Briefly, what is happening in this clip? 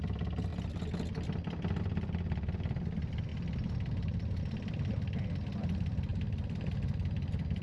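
Yanmar 3T diesel boat engine running steadily on a test run, an even low hum.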